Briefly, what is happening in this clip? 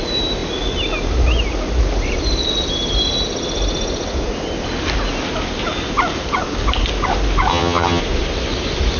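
Wild turkeys calling from their roost.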